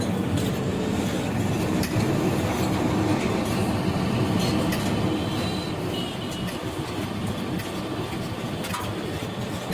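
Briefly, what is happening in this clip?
Metal press running with a steady mechanical rumble and frequent irregular metallic clanks as steel rod ends are pressed flat on the die.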